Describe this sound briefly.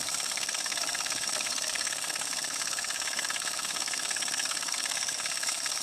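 12-volt DC boat pump running steadily with a fast, even buzz as it pushes rainwater from the tank to a hose.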